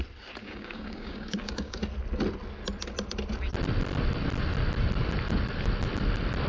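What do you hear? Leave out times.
Wind buffeting the microphone and tyres rolling on pavement while riding a bicycle along a road.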